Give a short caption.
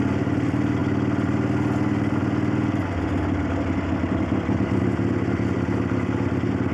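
1965 Harley-Davidson XLCH Sportster's Ironhead V-twin running under way, with the valves clacking and the intake wheezing.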